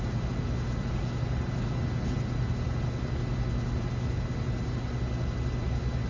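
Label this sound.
room hum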